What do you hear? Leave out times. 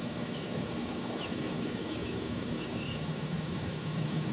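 Insect chorus: a continuous high-pitched buzzing trill that holds steady throughout.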